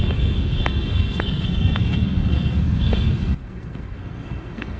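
Footsteps on stone paving, about two steps a second, over a low rumble of wind on the microphone; about three and a half seconds in the sound drops abruptly to a quieter outdoor background.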